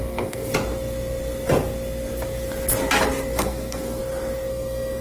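A steady hum with a handful of scattered light clicks and knocks, the sharpest about one and a half seconds in.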